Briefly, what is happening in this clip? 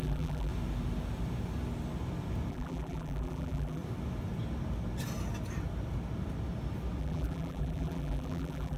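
Cabin noise from a window seat beside the wing of an Embraer E195's GE CF34-10E turbofan on approach: a steady rumble of engine and airflow.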